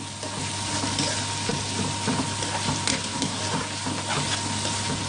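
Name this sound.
frying onions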